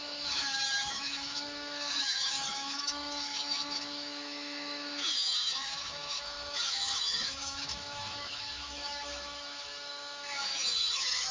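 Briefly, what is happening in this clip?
Small cordless drill running almost without a break.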